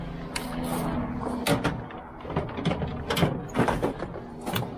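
Tools and small metal parts clattering in an open tool chest drawer as a hand rummages through it: a run of irregular clicks and knocks.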